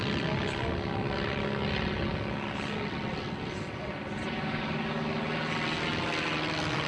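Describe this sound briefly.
De Havilland Tiger Moth biplane's four-cylinder Gipsy Major engine and propeller running through an aerobatic sequence.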